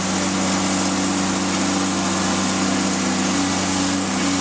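Engine of demolition machinery running steadily at an even speed, a constant low drone.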